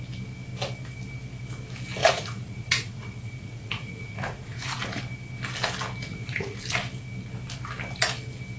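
Soapy hands squelching and squishing as they work a bar of recycled soap into thick lather, in irregular wet clicks with the loudest about two and two and a half seconds in. A steady low hum and a faint high whine sit underneath.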